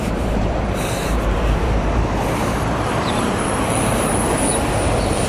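Steady outdoor street noise: a low rumble of road traffic, heaviest in the first few seconds.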